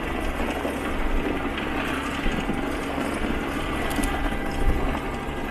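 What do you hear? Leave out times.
The engine of a 1950s Harris Power Horse four-wheel-drive tractor running steadily as the tractor is driven.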